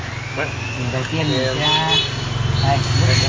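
A motor vehicle's engine running with a low, steady hum that grows louder through the second half, with faint voices talking in the background.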